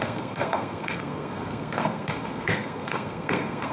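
A fork mashing soft camembert and butter in a metal bowl, its tines clicking sharply against the bowl about twice a second at uneven intervals.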